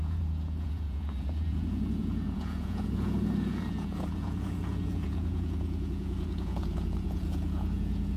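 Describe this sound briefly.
Jeep Wrangler YJ's 6-liter engine running under load as it crawls up a steep rock-and-concrete climb.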